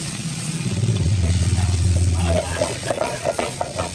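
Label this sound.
frying pan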